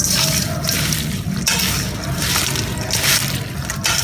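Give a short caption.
Hands mixing raw chicken pieces with shredded lemongrass and citrus leaves in a stainless steel bowl: repeated wet squishing and rustling strokes.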